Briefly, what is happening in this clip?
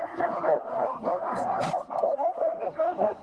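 A team of sled huskies yelping, barking and whining all at once in a dense, overlapping chorus: the dogs are eager to run while the sled is held at a stop.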